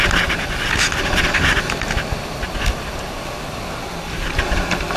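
Longboard wheels rolling on an asphalt path, with irregular clicks in the first two seconds and a foot pushing off against the road near the end.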